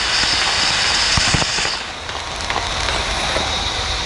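Stage spark fountain hissing steadily, with a couple of sharp crackles, then cutting off about two seconds in as the sparks die; a low rumble of the venue continues underneath.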